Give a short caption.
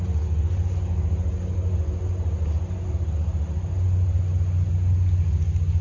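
Steady low rumble of wind buffeting the microphone.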